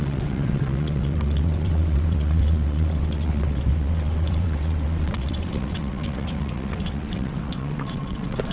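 A portable engine generator running with a steady low hum that weakens a little after the middle, with scattered light clicks over it.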